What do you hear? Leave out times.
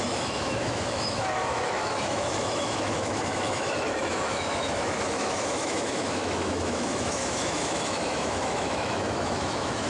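Double-stack intermodal freight cars rolling past at close range: a steady, loud rumble and clatter of steel wheels on the rails, with thin high wheel squeals over it.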